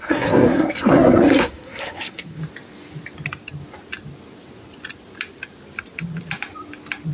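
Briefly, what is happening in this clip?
Plastic Thomas & Friends Percy toy engine being picked up and handled.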